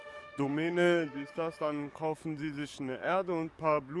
Schwedenstrasse, Wedding Berlin
Man describing how to plant a flower garden around a street tree.
Berlin, Germany